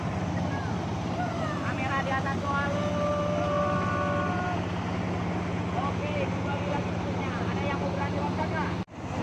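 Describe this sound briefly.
River rapids rushing, a steady loud noise.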